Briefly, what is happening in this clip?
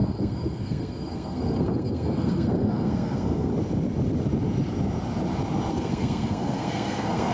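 Boeing 737-800's CFM56-7B turbofan engines whining at low power.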